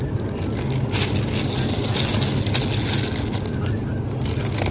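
Crinkling of the thin plastic wrap around a bunch of green onions as it is gripped and handled, over a steady low hum.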